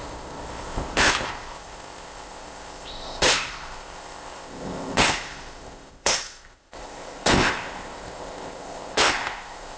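Tech Force 97 underlever spring-piston air rifle firing .177 pellets: six sharp reports about two seconds apart, each fading quickly. These are its normal shots, with no oil in the chamber.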